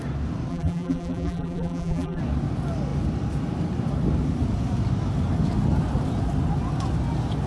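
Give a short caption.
Outdoor amusement-park background: a steady low rumble with faint distant voices and occasional small clicks, no single sound standing out.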